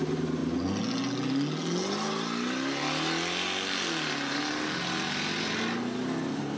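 A 1970 Mercedes 280 SE with a swapped-in V8 accelerating hard: the engine's revs climb, dip at a gear change about three seconds in, then climb again.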